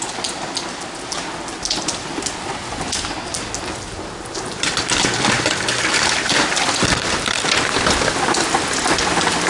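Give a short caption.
Rain falling steadily.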